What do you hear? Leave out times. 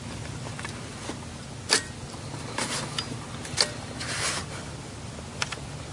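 Parts of a recoilless rifle being handled and fitted together.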